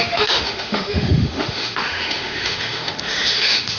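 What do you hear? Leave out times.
Children's voices and calls at play, not clearly made out.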